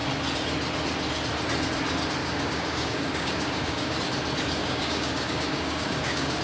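A machine running steadily, with a constant low hum under a fine, fast rattle.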